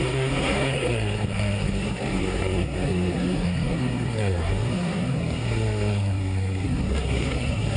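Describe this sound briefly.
Motorcycle engine heard from the rider's seat, its pitch rising and falling again and again as it accelerates and eases off through the gears, over steady wind rush.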